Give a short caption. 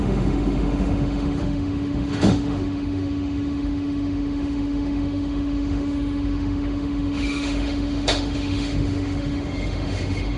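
Inside a metro train car.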